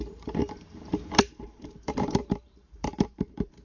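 A string of irregular light knocks and clicks, a dozen or so over a few seconds, the sharpest about one and a half seconds in, as of things being handled and set down.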